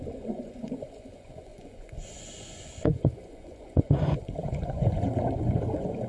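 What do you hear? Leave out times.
Scuba regulator breathing heard underwater through a camera housing: short hissing inhalations and long gurgling, bubbling exhalations, about three breaths.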